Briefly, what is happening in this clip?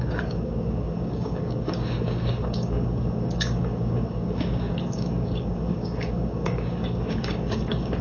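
Close-up eating sounds: soft chewing of tomato-and-egg stir-fry and small clicks and scrapes of a wooden spoon on a ceramic plate.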